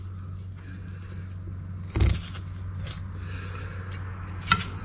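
Knife cutting along a sea mullet on a plastic cutting board, with a low thump about two seconds in and a couple of sharp clicks later, over a steady low hum.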